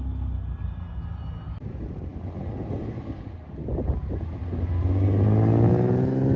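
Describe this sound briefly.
Car engines leaving a show.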